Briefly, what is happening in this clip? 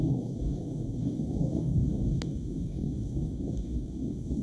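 Distant thunder from a storm.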